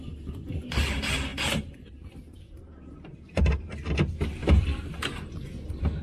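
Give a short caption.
Screwdriver and hands working on the plastic cover panel inside a refrigerator compartment, fastening its screws: scattered clicks and knocks.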